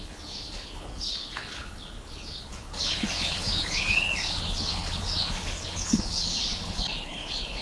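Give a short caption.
Small birds chirping in many short, high notes.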